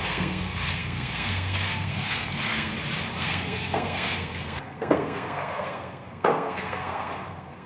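Long-handled scrub brush scrubbing a wet, soapy floor with cleaner and bleach, in quick back-and-forth strokes at about three a second. In the second half it slows to a few separate, sharper strokes.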